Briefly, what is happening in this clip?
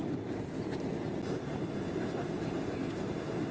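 Boeing 777-200 cabin noise during the landing roll: a steady low rumble of engines and tyres on the runway, with a few faint clicks.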